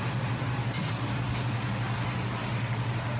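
Steady low mechanical hum of kitchen equipment beside a griddle, with one faint metallic click about a second in.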